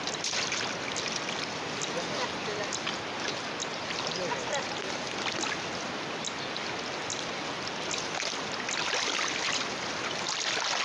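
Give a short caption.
Shallow pond water splashing and sloshing as hands and legs churn through it while feeling for fish among the weeds, over a steady hiss.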